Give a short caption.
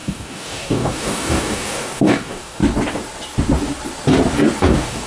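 Handling noise at a rifle shooting bench.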